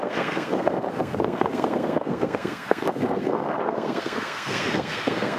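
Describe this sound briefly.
Wind buffeting the camera microphone: a loud, steady rushing noise that flutters irregularly.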